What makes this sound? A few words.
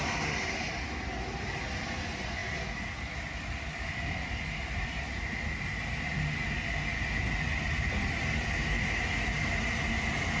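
steam train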